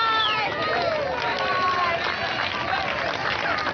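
Several people's voices calling out and talking over one another, the loudest a high exclamation right at the start.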